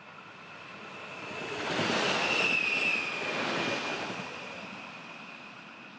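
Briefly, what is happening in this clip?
CRRC Sifang diesel-electric multiple unit passing.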